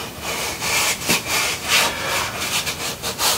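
Fingers rubbing and sliding along a bicycle tire's rubber, searching it for the cause of a flat, in a run of soft scuffing strokes.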